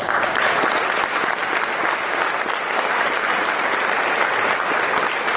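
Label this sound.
applause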